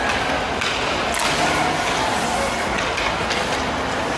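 Ice hockey game on the rink: a steady wash of rink noise with sharp clacks of sticks and puck, the two loudest about one and one and a half seconds in.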